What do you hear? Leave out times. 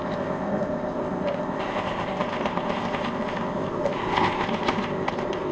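Platter ski lift, a 1967 Städeli (WSO) surface tow, running while a skier rides it uphill: a steady mechanical hum with several tones, skis sliding over the snow, and a few short knocks.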